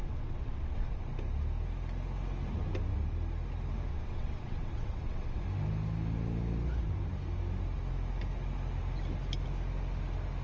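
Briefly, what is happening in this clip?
VAZ 2105 rally car's four-cylinder engine running under load, its note shifting with throttle and gear changes.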